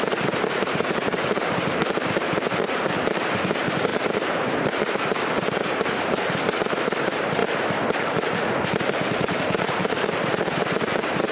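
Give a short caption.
Professional fireworks display firing a dense, continuous barrage: rapid launches and bursts run together into steady crackling, without a pause.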